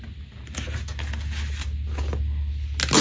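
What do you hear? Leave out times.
Printed paper sheets being handled and folded, and clear tape pulled off a desktop tape dispenser and torn on its cutter.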